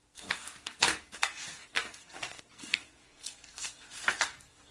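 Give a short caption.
A French bulldog chewing and crushing an empty plastic PET water bottle: the plastic crackles and crinkles under its teeth in repeated bursts with short pauses.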